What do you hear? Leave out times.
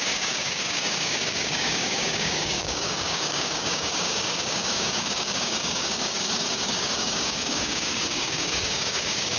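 Steady rushing of flowing river water, an even hiss-like roar with no let-up.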